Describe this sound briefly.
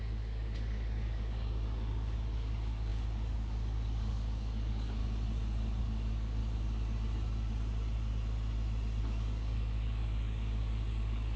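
Steady rumble of traffic on an elevated city expressway, with a constant low machine hum underneath.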